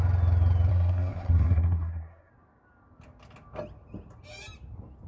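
Mitsubishi Triton 4D56T turbo-diesel four-cylinder, muffler deleted on a 2.5-inch mild steel pipe, running steadily, then shut off about two seconds in, its hum stopping abruptly. A thin high whine slides down in pitch through the run and fades just after shutdown. Then a few faint knocks and a short squawk.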